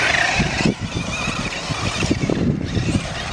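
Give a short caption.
Electric Traxxas E-Slayer Pro RC truck driving hard over grass and dirt, its motor whine rising and falling in pitch as it speeds up and slows, with the tyres churning the ground.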